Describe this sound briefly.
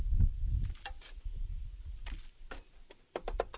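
Wind rumbling on the microphone in uneven gusts, with scattered sharp clicks and taps.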